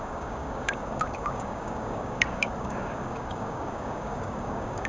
Water dripping from the melting ice plates on the shore of Neris river. Recorded with ZOOM H5.